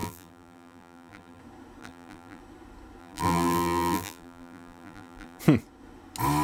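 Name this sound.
vacuum pump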